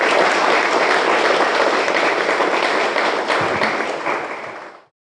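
Audience applauding steadily, many hands clapping at once; the applause fades and cuts off about five seconds in.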